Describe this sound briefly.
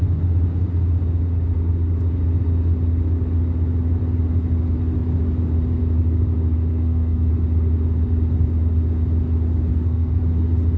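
2010 Toyota Yaris with a DIY cold air intake cruising, heard inside the cabin: a steady engine and road drone with a low hum.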